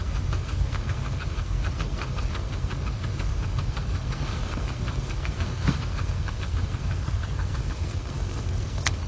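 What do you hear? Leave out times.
Guinea pig chewing hay.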